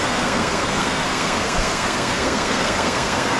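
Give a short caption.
Whitewater rapid rushing steadily: the even roar of fast water pouring over rocks and through a hole.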